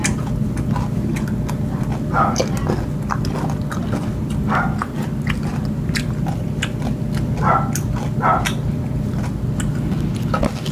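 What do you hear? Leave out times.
A person chewing and crunching candy-shelled M&Ms, with small irregular crunches over a steady low hum.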